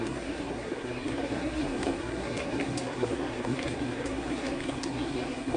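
Elbow macaroni simmering in milk in a pan, bubbling steadily while a wooden spoon stirs through it, with a few light taps of the spoon on the pan. A steady low hum runs underneath.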